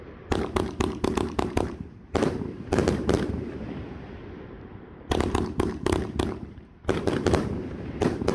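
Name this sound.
firework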